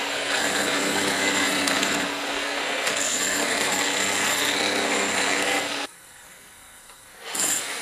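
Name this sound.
hammer drill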